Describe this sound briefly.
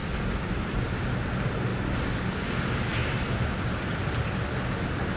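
Steady loud rush of storm wind and rain, with wind buffeting the microphone and a heavy low rumble.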